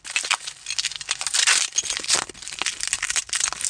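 Plastic bubble wrap crinkling and crackling as it is handled and pulled at to open a tightly wrapped package, with many sharp, irregular crackles.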